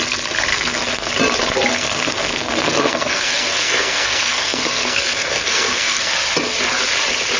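Cauliflower florets tipped into hot mustard oil in a kadai, sizzling at once as they hit, then frying with a steady loud hiss while a metal spatula stirs them, with scattered scrapes of the spatula on the pan.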